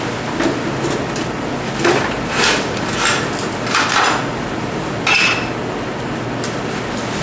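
Irregular metal clanks and clinks, about ten knocks with one short ring about five seconds in, as the metal parts of a home-made preheater (a steel ammo can and a camp stove) are handled during setup. A steady hiss runs underneath.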